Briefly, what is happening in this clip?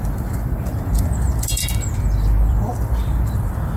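Aseel chickens feeding from a metal bowl outdoors.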